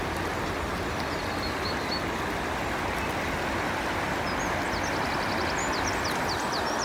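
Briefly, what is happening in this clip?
Fast-flowing river water rushing in a steady, even wash, with small birds chirping high above it in a few short spells.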